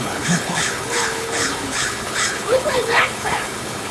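A bird calling about six times in a quick, even series, roughly two to three calls a second, with people talking underneath.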